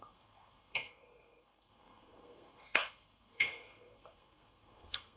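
A few sharp clicks of a metal fork on a ceramic plate, three clear taps and two fainter ones near the end, against near silence.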